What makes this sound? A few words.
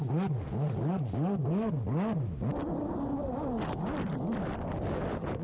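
engine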